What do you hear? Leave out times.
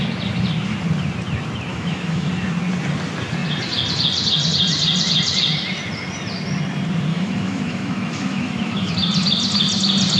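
Songbird singing in spring woods.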